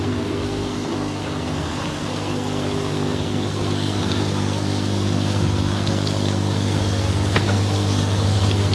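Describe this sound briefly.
Aqua One MariSys 240 marine aquarium running: a steady pump hum with water pouring and trickling through the filtration.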